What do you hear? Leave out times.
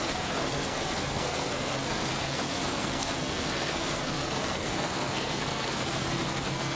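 Heavy thunderstorm rain pouring down and splashing on wet pavement, a steady hiss, with a low hum underneath that fades and comes back.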